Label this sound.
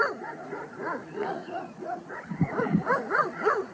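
dog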